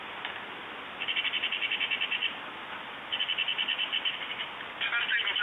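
An animal's rapid rattling call, about ten pulses a second, given three times in bursts of about a second. The last burst, near the end, is louder and more varied, with gliding notes.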